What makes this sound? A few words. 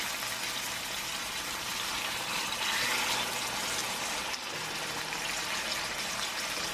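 frying meat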